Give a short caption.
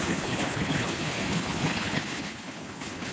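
Norfolk Southern mixed freight train's boxcars and hoppers rolling past close by, steel wheels running on the rails in a steady loud din.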